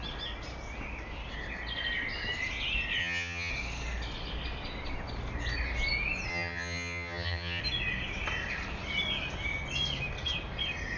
Soundscapes > Nature
English garden, early morning, spring, quiet, birds, dawn chorus
A large garden in Aylesbury, recorded at 5.08am on 30th March 2011. Peaceful, various birds.